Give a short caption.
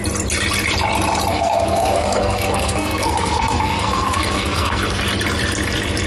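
Cucumber juice poured from a jug into a glass jar.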